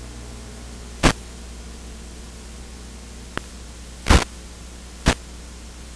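Steady static hiss with a low hum, as from an analog FPV video receiver's audio channel, broken by five short sharp crackles, the loudest about halfway through.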